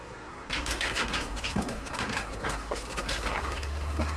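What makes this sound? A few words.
poultry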